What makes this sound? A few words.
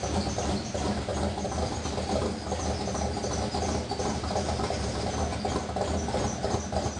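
truck engine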